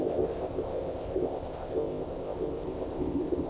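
Steady underwater bubbling and gurgling of water, with a faint low hum beneath.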